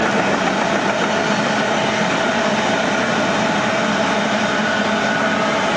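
Freight train rolling past: a steady rumble and rail noise from the wheels of open-top hopper cars on the track.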